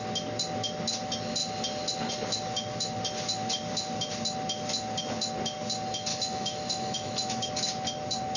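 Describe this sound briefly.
A diesel railcar heard from the cab, rolling slowly into a station with wheel and running rumble and a rapid, even ticking.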